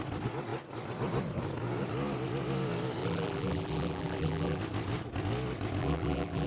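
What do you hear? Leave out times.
Gas-powered lawn equipment engine running steadily under load, its pitch wavering up and down as it works, with a few brief dips in level.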